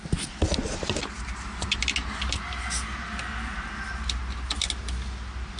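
Scattered small metallic clicks and taps as wire ring terminals are fitted by hand onto a starter solenoid's threaded terminal stud, over a low steady hum.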